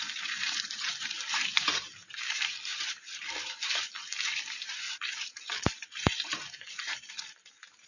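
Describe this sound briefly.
Silicone spatula stirring and folding a thick, wet paste in a non-stick frying pan.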